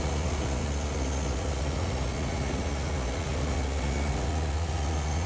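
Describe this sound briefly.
Engine and propeller of a Hi-Max ultralight airplane running steadily in cruise flight, heard inside the cockpit as a constant low drone.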